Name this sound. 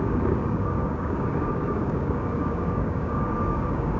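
jet engine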